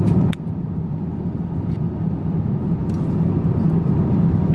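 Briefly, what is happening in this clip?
Steady low cabin noise of an Airbus A350-900 in cruise, with a faint steady tone on top and a few light clicks.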